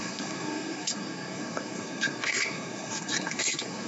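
A stack of trading cards being flipped through by hand: short clicks and slides of card stock against card stock, one about a second in and then a run of them in the second half.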